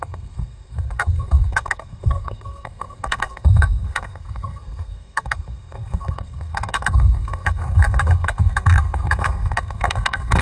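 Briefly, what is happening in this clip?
Fishing kayak on open ocean: low rumble of wind and water against the hull, with irregular clusters of sharp knocks and clicks from gear handled on the boat.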